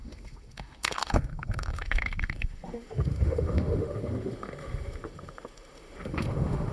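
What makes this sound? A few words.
water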